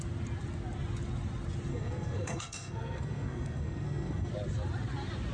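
Steady rumble of street traffic with faint voices in the background, and a short clatter of metal tongs a little under two and a half seconds in.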